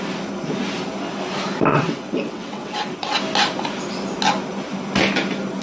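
Kitchenware clinking and knocking: one sharp knock about two seconds in, then several lighter clicks, over a faint steady hum.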